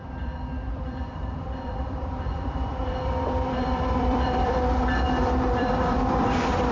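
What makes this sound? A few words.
freight train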